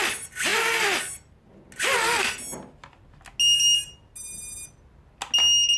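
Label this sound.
quadcopter motor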